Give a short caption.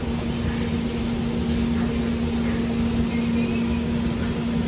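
A steady mechanical hum at one pitch, with a few light clicks and scuffs as the dogs move about on the hard floor.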